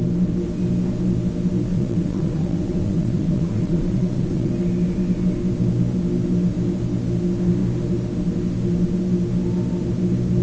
Room Tone Toilet
Room tone of a small toilet, with ventilation system and light on, very reverberant, rather creepy.
Creepy, Home, House, Indoors, Resonance, Roomtone, Toilet, Ventilation